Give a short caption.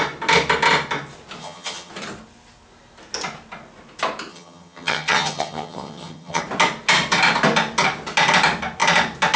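Screwdriver work on a microwave oven's sheet-metal chassis: irregular clicks, knocks and metal clatter as the screws holding the door-interlock switch block are undone and the block is worked free.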